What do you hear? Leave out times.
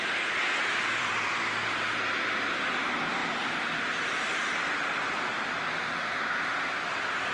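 Steady rushing street-traffic noise.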